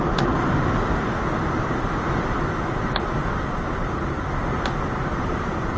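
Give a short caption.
Steady road noise of a car cruising at about 60 mph, heard from inside the cabin: low tyre and engine hum with little change.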